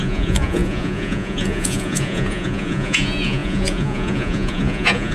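Small objects being handled and set down on a tabletop: scattered light clicks and taps, with two sharper clicks about three and five seconds in, over a low steady background hum.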